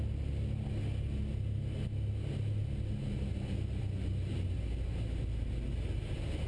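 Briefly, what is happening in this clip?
Piper Seneca II twin-engine piston aircraft heard from inside the cockpit while landing: a steady drone of both engines and propellers.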